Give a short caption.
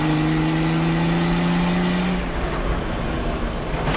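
BMW 525 TDS straight-six turbo diesel pulling hard through a gear.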